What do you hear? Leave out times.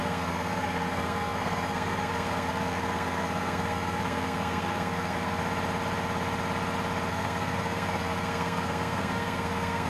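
Walter GK 880-5.5/500 P piston air compressor, an electric motor driving the pump, running steadily and without a break as it pumps its 500-litre tank up to pressure.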